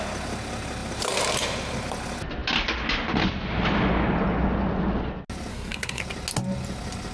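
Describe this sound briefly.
Clear hard-plastic cases cracking and snapping as a car tyre rolls over them, in several bursts of sharp cracks over the low steady noise of the car.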